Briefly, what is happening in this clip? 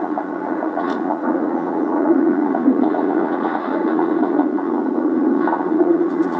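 Roller coaster train running along its steel track: a loud, steady rumbling rattle with scattered sharp clicks.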